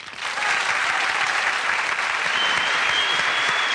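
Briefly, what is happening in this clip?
Studio audience applauding.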